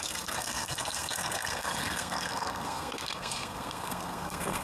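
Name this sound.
water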